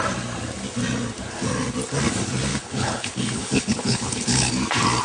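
Mountain gorilla giving a series of low, rough vocal sounds, mixed with crackling of leaves and stems.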